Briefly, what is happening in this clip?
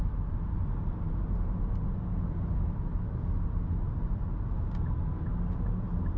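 Cabin noise of a Nissan X-Trail e-Power SUV cruising on the motorway: steady tyre roar and wind noise with a constant low hum underneath.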